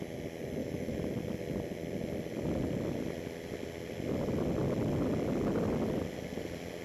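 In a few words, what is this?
microlight engine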